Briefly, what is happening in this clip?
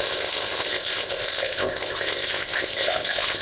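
Water running from a tap, with small splashes and scattered light knocks.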